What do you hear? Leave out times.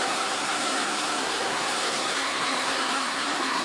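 Airbus A330-300 with Rolls-Royce Trent 700 jet engines landing: a loud, steady jet rumble and whine, with faint tones slowly shifting in pitch as the airliner flares, touches down and rolls out on the runway.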